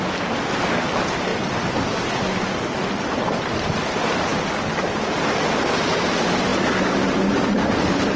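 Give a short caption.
Multiple outboard engines on center-console boats running at speed. Their drone is mixed with rushing water from the hull and wake and with wind on the microphone.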